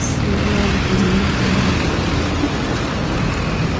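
Steady road traffic noise with a heavy low rumble.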